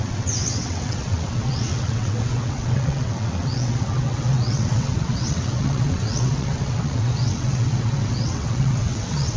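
A steady low engine rumble runs throughout, with a short high rising chirp repeated about three times every two seconds above it.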